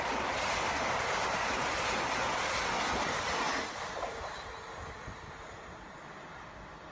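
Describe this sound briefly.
Two trains passing at speed, one after the other.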